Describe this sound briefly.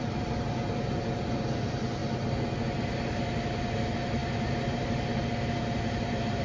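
John Deere tractor engine running steadily, heard from inside the cab.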